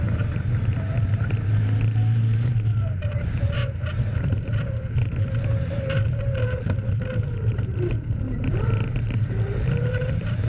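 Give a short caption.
Heavy vehicle's engine running under load as it drives a rough gravel track, over a steady low drone, its pitch rising and falling as the revs change.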